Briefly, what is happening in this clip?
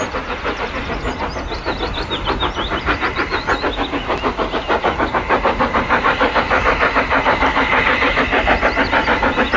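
Steam locomotive working hard on its approach, its exhaust beating in a fast, even rhythm that grows steadily louder as it draws near.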